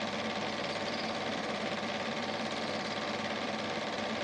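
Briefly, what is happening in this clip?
Steady mechanical whirr and clatter of a Standard 8 cine projector running its film, the motor and film transport heard as the silent film is shown and copied to tape.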